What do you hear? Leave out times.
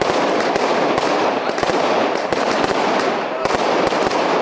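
Fireworks cake (multi-shot battery) firing a rapid, continuous barrage of shots and star bursts.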